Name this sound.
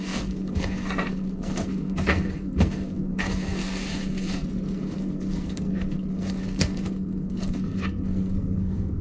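plastic wrap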